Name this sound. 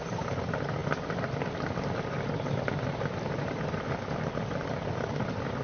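water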